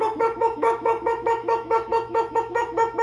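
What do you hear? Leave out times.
A man imitating a chicken through cupped hands.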